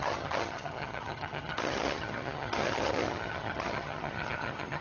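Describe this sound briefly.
Blank gunfire from rifles and machine guns, many shots in quick irregular succession, over the steady low running of a Sherman tank's engine.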